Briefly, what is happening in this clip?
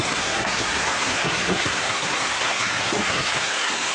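Water rushing and spraying off the hull and float of a Weta trimaran planing at speed, mixed with wind buffeting the microphone.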